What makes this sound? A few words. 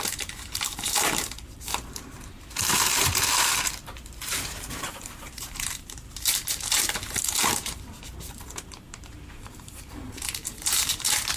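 foil wrapper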